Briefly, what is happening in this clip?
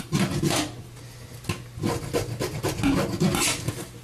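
Scales being scraped off a croaker in a stainless steel sink: bursts of rapid rasping strokes with brief pauses between them.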